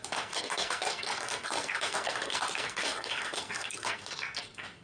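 Audience applauding, breaking out all at once and dying away near the end.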